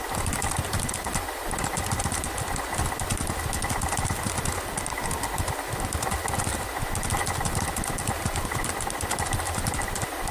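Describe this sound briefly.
Computer keyboard typing: a steady stream of irregular key clicks with brief pauses, over a faint steady high tone.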